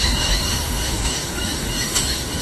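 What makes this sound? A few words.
chirping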